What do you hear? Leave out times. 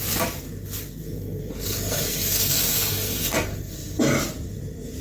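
A few scattered light knocks and clicks.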